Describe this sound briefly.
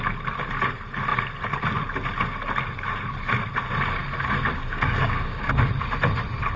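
Water rushing and splashing along the hull of a Laser sailing dinghy as the bow drives through choppy water, with wind gusting on the microphone.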